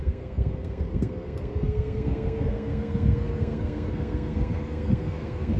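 A Lasko Cool Colors 20-inch box fan (model B20301) running: a steady rush of air with a low, uneven rumble and a thin motor hum. A faint click comes about half a second in, after which the hum dips slightly in pitch and climbs slowly back over the next few seconds.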